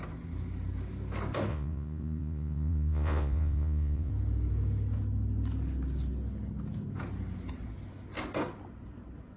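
Disc-tray mechanism of an LG LHB953 Blu-ray home-theatre unit with a faulty CD tray: a low motor hum for several seconds with sharp clicks, then a double click about eight seconds in as the tray shuts.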